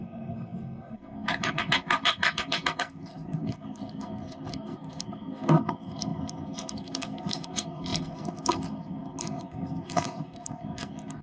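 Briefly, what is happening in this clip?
Scattered handling clicks and knocks.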